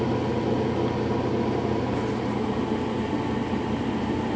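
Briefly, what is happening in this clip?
Cooling blower of a homebuilt 8877 (3CX1500) valve RF amplifier running steadily: an even rush of air with a low hum under it. The blower is cooling the tube while its filament is lit, before the high voltage is switched on.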